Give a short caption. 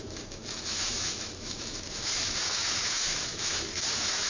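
Thin plastic grocery bag crinkling and rustling in irregular bursts as a cat noses and pushes about inside it, with a few quieter pauses.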